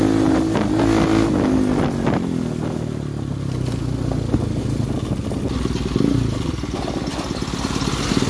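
Bajaj Pulsar NS200's single-cylinder engine running as the bike is ridden down a rough gravel track. The engine note is clear for about two and a half seconds, then drops back and mixes with rattling from the rough surface.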